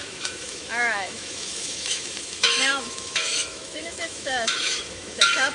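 Onions, jalapeños and cilantro sizzling in hot olive oil on a steel plow-disc cooker (discada), stirred with a metal spatula that scrapes and clanks against the disc several times, the steel ringing briefly after some strokes.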